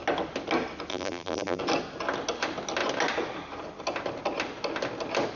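Ladder-rack clamp bracket being fitted under a truck bed rail and its clamp screw started by hand: a run of irregular small clicks and scrapes of the parts being worked together.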